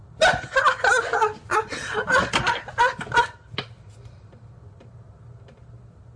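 A man laughing hard in loud, broken bursts for about three seconds, starting about half a second in, followed by a single click.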